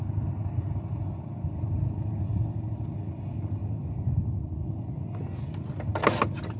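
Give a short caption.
A steady low motor hum throughout.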